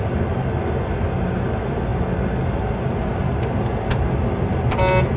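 Steady rumble of the Boeing 737 simulator's aircraft noise through the flare and landing with both engines out, with a few sharp clicks in the second half. Near the end an intermittent warning horn starts to sound twice: the takeoff configuration warning, set off because the thrust levers are still forward.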